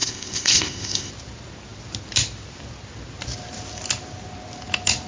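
Sparse, sharp clicks of the rusty automatic numbering stamp's metal parts as it is handled, the loudest about half a second in, then a few lighter ones spread over the rest.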